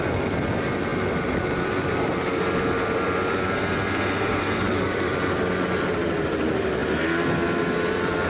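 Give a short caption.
Motor scooter engine running on the move with wind noise, its pitch rising and falling with the throttle.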